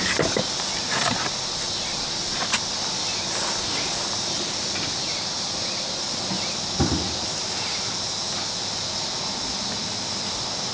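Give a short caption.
Split firewood knocking against a steel campfire ring as it is placed.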